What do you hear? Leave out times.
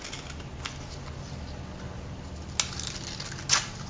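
Scissors snipping through a fabric adhesive wound plaster: a handful of short, separate snips spread out.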